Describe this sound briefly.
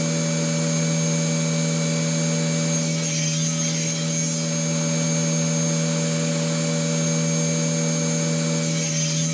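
Wood screws being driven by hand with a screwdriver into oak to fasten metal brackets, a rubbing, grinding sound of screw turning in wood.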